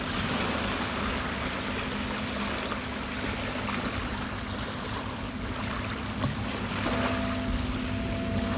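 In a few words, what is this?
singing bowl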